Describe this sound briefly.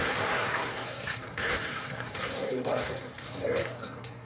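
Dry snack mix of pretzel sticks, pretzel twists, Bugles and peanuts being stirred with a plastic spoon in a large plastic bowl.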